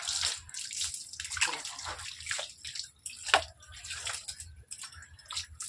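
Water poured from a small mug over legs and feet during a bucket bath, splashing on the floor in a series of irregular pours and splashes.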